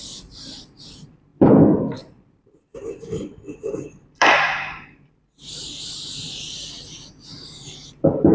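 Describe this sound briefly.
Aerosol cleaner sprayed onto a steel magnetic-particle test piece: a run of short hissing bursts.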